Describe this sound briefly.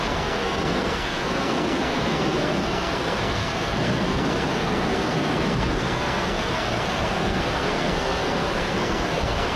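Steady rushing of water pouring through a dam spillway.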